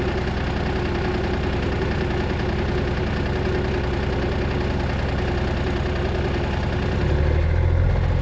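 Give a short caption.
Vehicle engine idling.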